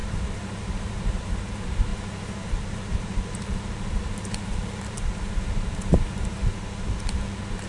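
Steady low hum of background room noise picked up by the microphone, with a few faint clicks in the second half.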